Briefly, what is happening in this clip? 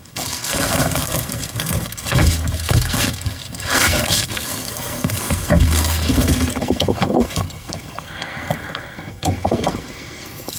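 Reflective bubble-foil insulation panel being pulled down and folded up by hand.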